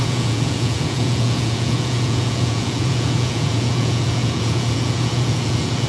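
Steady low hum of a ship's machinery, holding the same pitch throughout with no change in level.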